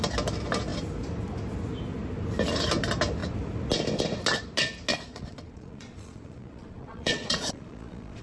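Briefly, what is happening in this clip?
Metal wok spatula knocking and scraping in a wok as fried rice is scooped out, giving scattered sharp clinks.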